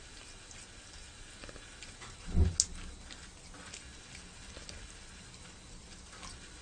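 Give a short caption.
A thin stream of water trickling from a bathroom tap, with scattered drips and small sharp splashes as a cat paws at the stream.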